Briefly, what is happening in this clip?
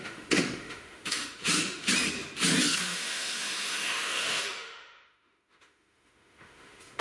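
Cordless DeWalt impact driver driving Torx wood screws through a plastic ceiling electrical box into the wooden joist. It runs in several short bursts.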